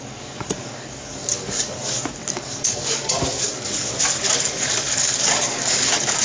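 Packaging handled by hand: a light knock as a model train car is set down, then scattered rustles and crinkles as a plastic-wrapped car is pulled from its styrofoam insert.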